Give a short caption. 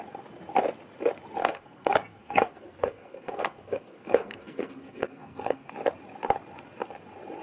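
Close-up crunching of white slate pencils being bitten and chewed.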